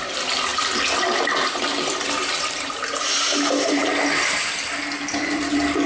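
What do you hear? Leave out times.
A 1987 INAX (LIXIL) siphon-jet toilet flushing from a flush valve.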